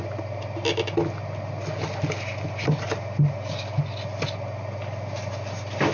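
A cardboard trading-card hobby box being handled and opened by hand: scattered light taps and knocks of the box and its lid, the loudest about three seconds in, over a faint steady hum.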